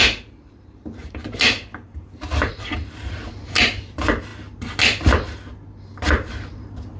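Kitchen knife chopping raw carrot and turnip on a cutting board: about a dozen sharp, irregular strokes, roughly one or two a second.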